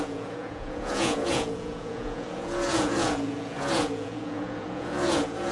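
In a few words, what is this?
race car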